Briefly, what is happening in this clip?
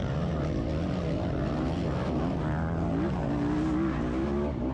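Motocross bike engines racing flat out, heard from on board one bike in the pack: its engine note rises and falls again and again with the throttle and gear changes, over the steady drone of the other bikes.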